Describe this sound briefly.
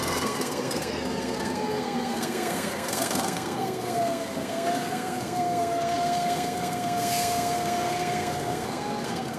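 Volvo B7TL double-decker bus's drivetrain heard from the lower saloon.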